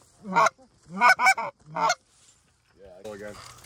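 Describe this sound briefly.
Canada goose honks and clucks: a few single honks.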